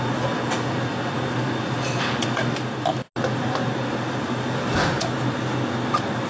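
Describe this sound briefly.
A metal spoon and plastic cups clicking and tapping now and then as drinks are assembled on a counter, over a steady low hum of cafe equipment.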